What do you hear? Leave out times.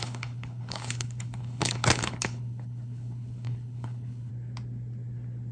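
Plastic candy-kit packaging crinkling in a few short bursts as the bag is handled.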